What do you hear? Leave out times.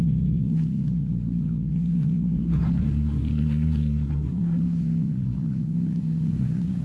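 Pickup truck engine pulling under load on a trail, its pitch rising and falling as the throttle is worked, with short easings off a few times.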